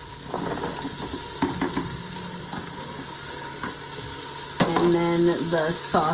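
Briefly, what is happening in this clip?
Food frying in hot oil with a steady sizzle, and a few light knocks as chopped vegetables are tipped into a steel pot.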